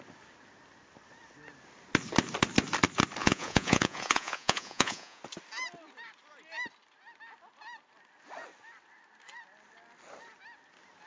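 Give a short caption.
A large flock of snow geese calls continuously, a dense chorus of honks.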